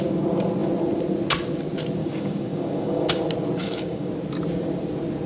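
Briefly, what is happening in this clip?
A metal shovel working loose soil on an earth mound.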